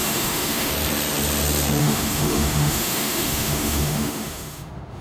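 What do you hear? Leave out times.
Kärcher K3 electric pressure washer running with its fixed high-pressure power lance: the motor and pump hum steadily under the hiss of the jet blasting dirt off the paving.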